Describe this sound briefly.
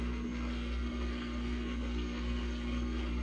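Washing machine running, heard from a camera inside the drum among the clothes: a loud, steady motor-and-drum hum with a constant low tone and a wash of noise above it.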